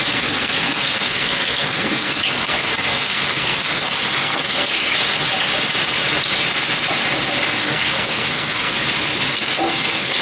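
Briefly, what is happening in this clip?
Breaded okra frying in hot oil in a cast-iron skillet: a steady sizzle, with a few light clicks and scrapes as the pieces are turned over with plastic tongs.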